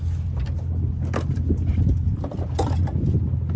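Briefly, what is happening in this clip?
Steady low drone of a fishing boat's engine, with scattered sharp clicks and knocks as a caught hairtail and the line are handled at the rail and on the wooden deck.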